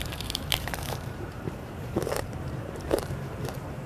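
Crunchy bites and chewing of tostones (twice-fried green plantain slices), with sharp crackles every so often, heard close on a clip-on microphone.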